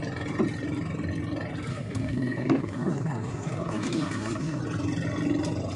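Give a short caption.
Small boat engine running steadily in a low hum, with a few light knocks and clicks.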